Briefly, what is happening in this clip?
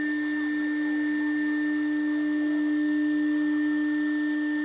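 CNC 1325 router's spindle running with a steady whine as the bit engraves PVC board, over the hiss of cutting.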